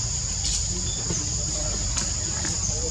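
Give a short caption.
Steady, high-pitched chorus of insects, with a few faint ticks through it.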